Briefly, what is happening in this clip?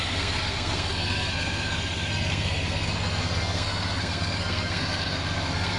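Vertical band saw mill running steadily with a constant low hum while its blade cuts sengon wood into boards.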